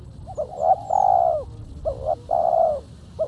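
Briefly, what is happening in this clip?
Spotted dove (tekukur) cooing.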